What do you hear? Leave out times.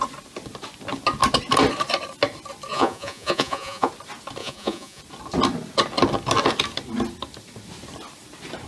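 D-size batteries being handled and pressed into the plastic battery holder of a Yale HSA 3500 alarm siren: irregular bursts of rattling and clicking, with several sharp snaps as the cells seat against the spring contacts.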